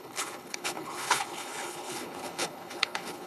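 Plastic screen bezel of a Dell Studio XPS 1645 laptop being pried off by hand, giving about half a dozen sharp plastic clicks and snaps as it comes away from its double-stick tape.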